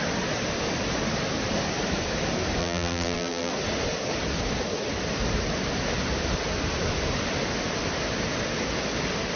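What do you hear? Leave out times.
Artificial waterfall pouring down a rock face into a pool close by: a steady, loud rush of falling water.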